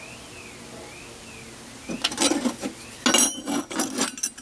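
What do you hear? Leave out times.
Steel knife blanks made from old files clinking and clattering against one another as they are picked up and handled.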